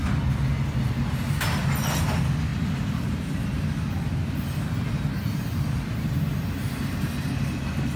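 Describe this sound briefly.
Double-stack intermodal freight train rolling past on the near track, a steady low rumble of wheels and cars on the rails.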